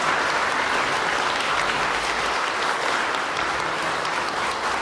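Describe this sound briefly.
Audience applauding.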